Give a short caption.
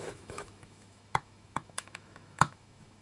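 Hard plastic display case and clear cover being handled on a tabletop: scattered light clicks and taps.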